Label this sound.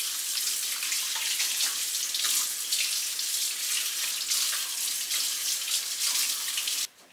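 water tap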